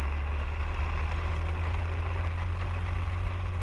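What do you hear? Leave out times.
Racing kart's single-cylinder four-stroke Briggs & Stratton LO206 engine, heard onboard at racing speed.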